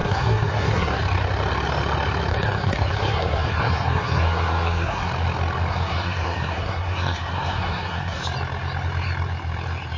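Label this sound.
tractor engine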